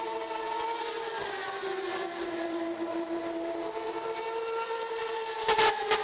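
Turismo Carretera race cars' engines running at high revs on the circuit, a steady howl whose pitch sags and climbs as cars pass and overlap. A couple of sharp, loud knocks about five and a half seconds in.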